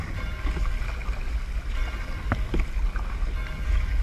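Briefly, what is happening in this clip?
Hobie Revolution 13 kayak being paddled on a choppy sea: paddle blades dipping and splashing and water slapping the hull, with wind rumbling on the camera microphone.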